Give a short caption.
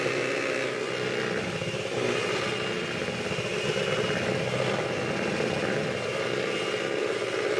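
Electric hand mixer running steadily, its beaters whisking butter and icing sugar into buttercream while the mixture is still crumbly, like fine breadcrumbs.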